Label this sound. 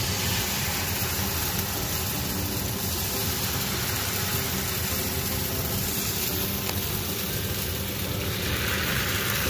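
frying batter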